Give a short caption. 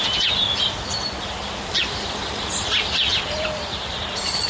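Birdsong.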